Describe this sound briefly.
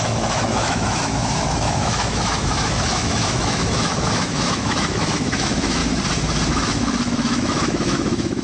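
Military helicopter's rotor and engine running steadily as it comes in to land, with a fast, even beat of the rotor blades.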